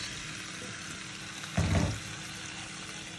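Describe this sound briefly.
Beef, onion and garlic sizzling as they stir-fry in a nonstick pot, with a metal spoon scraping and clicking against the pan now and then.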